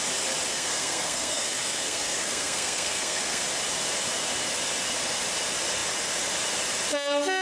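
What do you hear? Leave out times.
Steady, loud hiss of steam from a railway steam locomotive standing nearby, changing in level at a couple of points.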